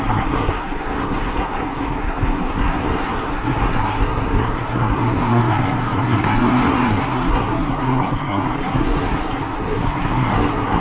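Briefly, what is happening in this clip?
Honda Gold Wing GL1800's flat-six engine droning steadily at freeway cruise under heavy wind and road noise, heard from a microphone inside the rider's helmet.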